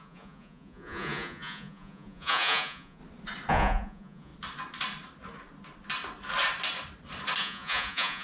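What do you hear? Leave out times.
Hand tools and steel washers and nuts clinking and knocking against metal as a bracket is bolted onto a tractor frame.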